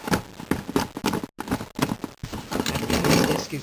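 Plastic Lego robot handled and knocked against a cardboard floor: a run of irregular sharp clicks and taps.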